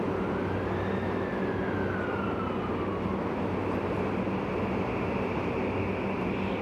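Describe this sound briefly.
Running noise of a Tokyu 5000 series electric train in a subway tunnel, heard inside the passenger car: a steady rumble of wheels on rail.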